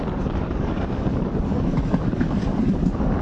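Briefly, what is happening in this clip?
Steady running noise of a passenger train moving at speed, with wind buffeting the microphone.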